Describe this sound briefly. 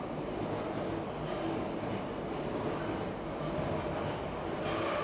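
A Moscow Metro train running along the rails in the tunnel close by: a loud, steady rumble of wheels with high, thin squealing tones from the wheels on the rails.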